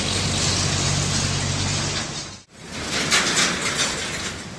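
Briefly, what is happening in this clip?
Roadside traffic with heavy diesel trucks passing close.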